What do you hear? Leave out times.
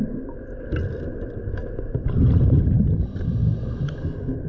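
Scuba diver breathing through a regulator underwater.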